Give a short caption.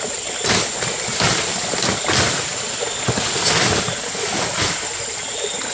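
A steady high-pitched insect drone.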